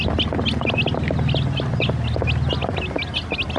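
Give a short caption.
A brood of baby chicks peeping constantly in many overlapping high chirps, with quick tapping of their beaks pecking feed off the plastic basin.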